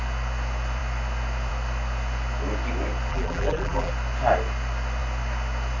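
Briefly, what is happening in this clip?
Steady low electrical hum and hiss from the recording, under a few faint, short vocal sounds from a man doing sit-ups.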